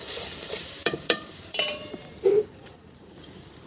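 Bhujia sabzi sizzling in a pan on a gas stove while a spoon stirs it, with sharp clicks about a second in and a ringing metal clink near two seconds. The sizzling drops to a faint hiss in the second half.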